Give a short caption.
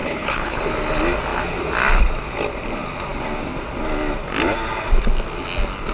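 Dirt bike engine revving up and down over and over as it is ridden, its pitch rising and falling with each burst of throttle, with wind buffeting the on-board microphone.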